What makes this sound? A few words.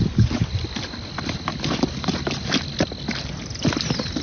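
footsteps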